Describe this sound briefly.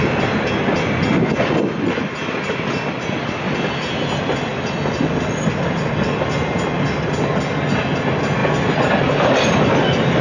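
Freight cars rolling past close by, their steel wheels clicking steadily over the rail joints.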